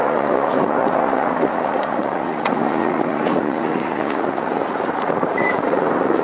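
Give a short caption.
Mitsubishi Regional Jet's twin Pratt & Whitney PW1200G geared turbofans running steadily at taxi power while the jet rolls slowly along the ground: a continuous engine noise with a low hum of steady tones.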